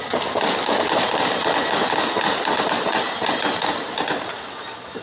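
A rapid, irregular string of firecracker pops, several a second, that dies away about four and a half seconds in.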